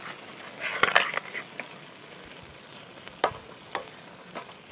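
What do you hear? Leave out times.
Meat and onions frying in a sac pan, sizzling steadily.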